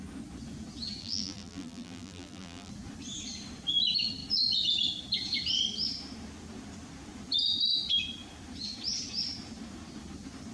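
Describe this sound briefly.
Male narcissus flycatcher singing: rapid phrases of short, high, repeated notes.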